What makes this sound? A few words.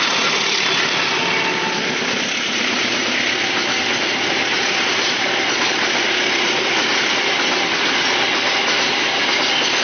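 freight train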